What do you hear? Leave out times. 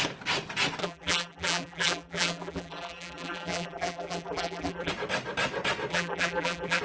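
Back-and-forth rubbing strokes of a hand tool on the flesh side of thick leather. A few scattered strokes come first.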